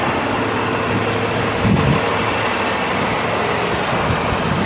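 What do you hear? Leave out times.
Steady outdoor background noise.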